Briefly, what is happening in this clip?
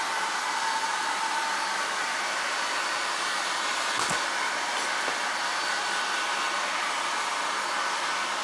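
Hand-held hair dryer blowing steadily.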